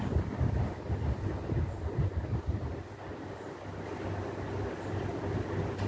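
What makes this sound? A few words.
background rumble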